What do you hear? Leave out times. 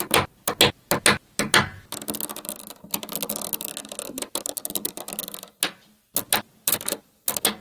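Small magnetic balls clicking and snapping together as blocks of them are pressed onto a layered build, with many sharp clicks and a few stretches of dense rattling as the balls grind and roll against one another.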